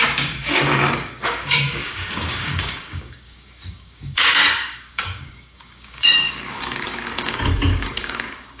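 Steel tire irons and bar clanking against a manual tire changer and wheel rim as a stiff motorcycle radial is pried off: scattered knocks, two sharp ringing metal clinks around the middle, and a low thud near the end.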